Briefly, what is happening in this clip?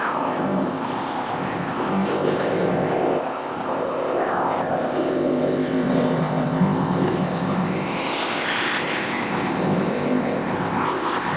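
Cars at track speed driving through a corner and down the straight one after another, their engines revving with the pitch climbing and falling continuously, with tyre and road noise underneath.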